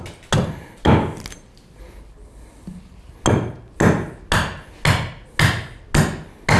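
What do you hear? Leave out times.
Carving axe chopping into a green alder spoon blank held on a wooden chopping block.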